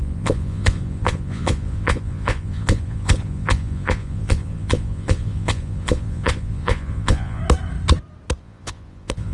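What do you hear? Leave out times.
Stone pestle pounding red chilies and garlic in a stone mortar.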